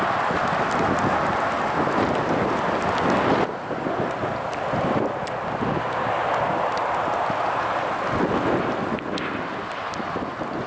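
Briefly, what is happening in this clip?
Strong gusty wind blowing over the camera microphone.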